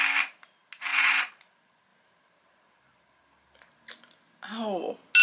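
Small pump motor of a handheld electric lip-plumping suction device, a steady hum with hiss, switching off about half a second in, then running again for about half a second.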